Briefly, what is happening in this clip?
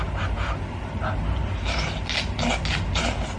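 Close-miked eating sounds: a mouthful of spicy stir-fried rice cakes being chewed, with many short wet smacks and clicks at an uneven pace, over a low steady hum.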